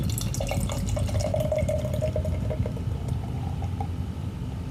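Sparkling ale being poured from a can into a tulip glass: a faint trickling pour, its tone edging slightly higher as the glass fills, with the light crackle of foam, fading out over the last seconds.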